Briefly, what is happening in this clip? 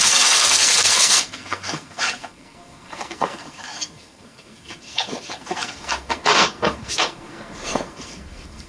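A wooden block rubbed by hand across a sheet of sandpaper laid flat on a table.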